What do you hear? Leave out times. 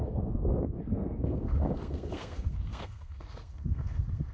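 Wind buffeting the microphone on an exposed mountain ridge: an uneven low rumble that rises and falls.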